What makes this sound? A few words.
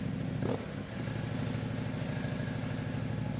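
motorcycle exhaust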